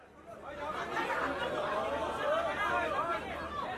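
Many voices talking over one another in a crowd, no single speaker clear, fading in during the first second.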